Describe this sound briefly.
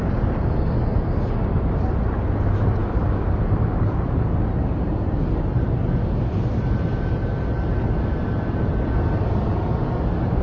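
City ambience.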